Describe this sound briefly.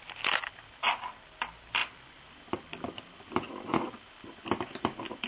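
Irregular sharp clicks and light knocks of small metal parts being handled on a bench: a 3 mm Allen key and the Lovejoy coupling on a mini mill's Y-axis leadscrew, the key set down on the tabletop.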